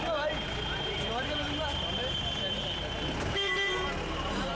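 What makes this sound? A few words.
vehicle horn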